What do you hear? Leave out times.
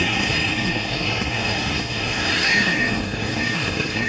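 Boeing 757-200 twin jet engines at takeoff thrust.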